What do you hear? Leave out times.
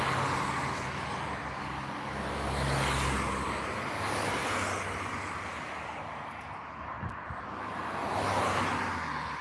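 Road traffic: cars passing one after another on a multi-lane road, each a rush of tyre and engine noise that swells and fades, about five passes in all.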